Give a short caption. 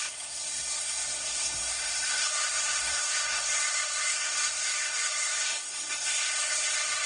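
Handheld die grinder running at high speed with a whine, its small burr grinding metal off a steel mounting tab on the engine.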